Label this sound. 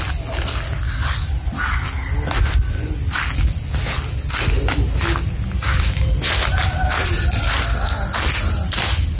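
footsteps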